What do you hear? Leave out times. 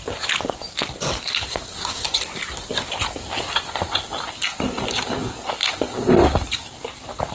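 A person chewing a mouthful of lotek, vegetables in peanut sauce with crackers, close to the microphone: many short crisp crunches and bites.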